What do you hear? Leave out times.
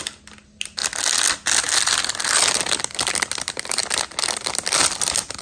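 Clear plastic bags holding model-kit parts runners being handled and crinkled, in irregular bouts of rustling with short pauses.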